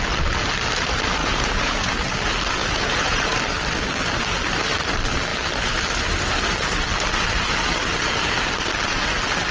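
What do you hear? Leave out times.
Heavy rain falling steadily on pavement and surfaces. A few sharper taps stand out above the hiss now and then.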